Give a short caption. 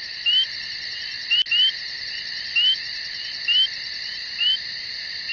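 Steady chorus of insects, a finely pulsing high trill.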